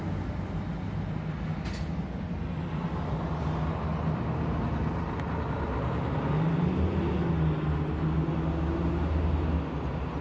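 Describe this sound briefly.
Truck and car traffic heard from inside a car: engines of passing trucks running steadily.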